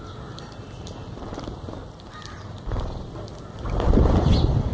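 House sparrows chirping as they feed, then about four seconds in the flock takes off at once with a loud flurry of wingbeats.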